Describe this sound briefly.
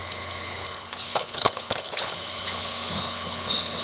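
Steel bearing balls and bearing parts clinking as they are handled: many sharp metallic clinks over a steady low machine hum.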